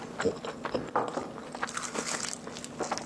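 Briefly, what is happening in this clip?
Close-miked eating: chewing and wet mouth sounds with small clicks of chopsticks and a spoon.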